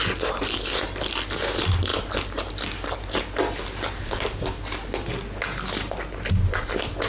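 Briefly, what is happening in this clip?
Close-miked chewing and biting of a person eating fish masala and chicken pulao by hand, with dense irregular clicks and crunches from the mouth.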